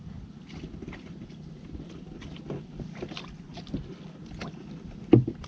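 Small boat working along a shallow channel: light water splashes and drips from the paddle and dip net, scattered small knocks, and one sharp knock about five seconds in.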